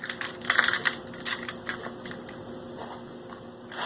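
Shredded nut crumbs sprinkled by hand onto stuffed mushrooms on a foil-lined baking sheet, making faint, irregular ticks and crackles as the bits land on the foil and filling. The clicks come thickly for about two seconds, then thin out.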